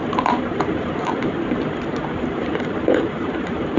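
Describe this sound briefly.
Slate pencil being bitten and crunched close to a microphone.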